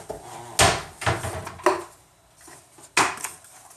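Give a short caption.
Handling clatter close to the microphone.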